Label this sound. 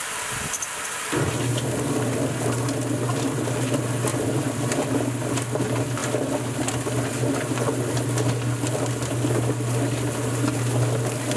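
chicken plucker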